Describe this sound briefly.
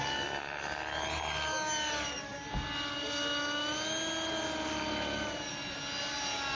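Radio-controlled model helicopter flying overhead.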